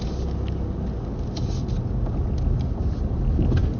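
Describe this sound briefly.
Inside a car driving over a gravel track: steady low road rumble with scattered clicks and ticks.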